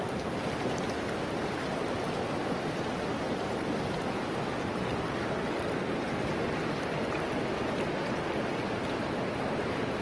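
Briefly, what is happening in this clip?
Shallow river rushing steadily over rocks and small rapids, an even hiss of water with no break.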